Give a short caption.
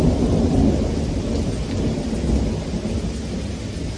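Thunder from a night thunderstorm rumbling on and on, swelling and fading in several long waves.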